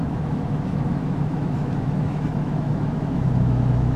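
Steady drone of a car's engine and road noise heard from inside the cabin, the engine note dropping a little about three seconds in.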